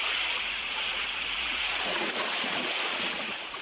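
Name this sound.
river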